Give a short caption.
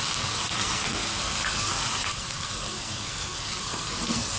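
Chopped onions frying in hot oil, a steady sizzle with scattered small pops, stirred with a silicone spatula.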